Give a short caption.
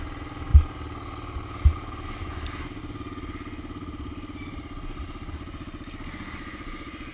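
Dirt bike engine heard from the bike itself, running and revving up and down along a rough trail, with sharp thumps from the bike hitting bumps.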